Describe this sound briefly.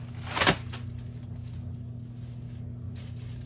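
Clothing being handled as a white knit dress is picked up and unfolded.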